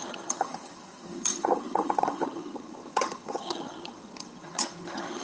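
Small screwdriver turning screws out of a laptop's plastic bottom case: faint scratching with a few sharp clicks, about one every second or two.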